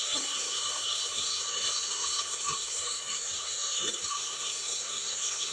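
Tomatoes and onions frying faintly in oil in a pressure cooker: a soft, even sizzle with a few small clicks.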